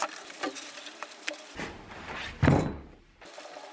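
Foam seat slab of a sofa bed being lowered onto its wooden slat frame: a few light knocks, then a rush of air that builds to a soft, heavy thud about two seconds in. The sound cuts off abruptly just after the thud.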